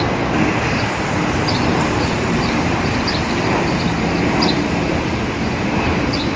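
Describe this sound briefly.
Steady rumble of a distant subway train and street traffic around an elevated subway station.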